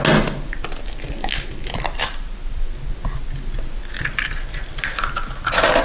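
Eggs being cracked for pasta dough: two sharp cracks of eggshell right at the start, then scattered small crunches and clicks, and a brief rustle near the end.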